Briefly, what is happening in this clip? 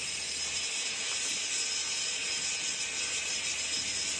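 Steady loud rush of a Cessna Caravan's PT6A turboprop engine and propeller in flight, with a faint steady whine running through it.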